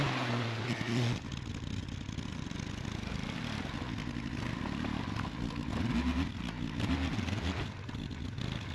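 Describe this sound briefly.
A vehicle engine running steadily at low speed while moving a trailer, with the trailer rattling, clattering and scraping throughout.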